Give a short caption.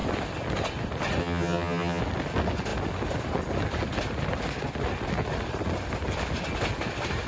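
Wind buffeting the microphone over the running noise of an Indian express passenger train at speed, with frequent clacks of the wheels over rail joints and points.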